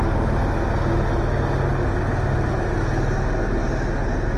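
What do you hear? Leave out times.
Loud, steady engine drone with a low hum.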